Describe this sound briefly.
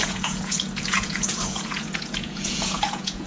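Wet squishing and smacking of hands working seasoned raw fish slabs around a stainless steel bowl, in many short, irregular squelches and clicks. A steady low hum runs underneath.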